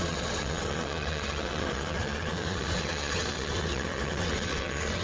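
Elegoo Neptune 4 Pro 3D printer running faintly while printing a first layer: a steady hum from its fans and stepper motors, with a few faint high chirps as the print head moves.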